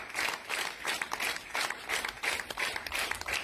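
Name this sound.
audience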